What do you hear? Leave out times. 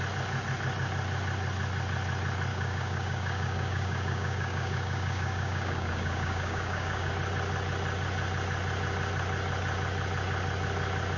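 Volvo V70 D5's 2.4-litre five-cylinder turbodiesel idling steadily, with the note dipping slightly a few times.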